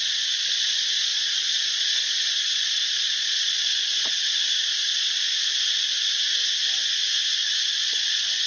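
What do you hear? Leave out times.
Insects buzzing in a loud, steady, high-pitched chorus, with a few faint short calls underneath now and then.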